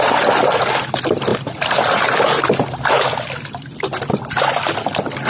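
Muddy water sloshing and splashing in a plastic tub as a plastic toy hammer is scrubbed and swished through it by hand, with small splashes and drips; busiest in the first second or so, then quieter.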